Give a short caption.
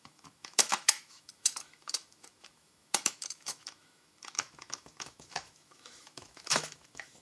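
Irregular clicks, taps and knocks of a plastic chainsaw handle and small parts being handled and set down on a workbench.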